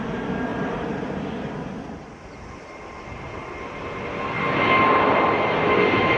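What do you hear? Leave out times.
British Airways Boeing 787-9 with Rolls-Royce Trent 1000 engines climbing out overhead after takeoff.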